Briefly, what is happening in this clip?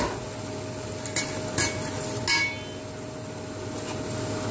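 Chicken and tomato-spice sauce sizzling steadily in a cooking pot. A wooden spoon knocks against the pot several times. A steady hum runs underneath.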